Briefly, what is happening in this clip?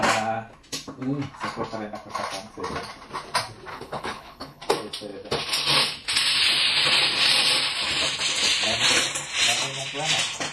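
Plastic mahjong tiles clicking as they are knocked over.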